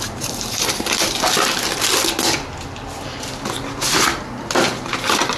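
Plastic shrink-wrap and cardboard packaging of a Magic: The Gathering prerelease pack crinkling and rustling as it is unwrapped and its box flap pulled open, in a series of short, irregular scratchy rustles.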